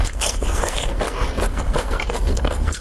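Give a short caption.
Close-miked crunching and chewing of crisp fried lotus root slices, a dense run of crackly bites and mouth sounds, with a steady low hum underneath.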